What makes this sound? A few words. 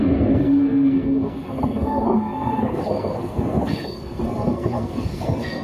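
passenger train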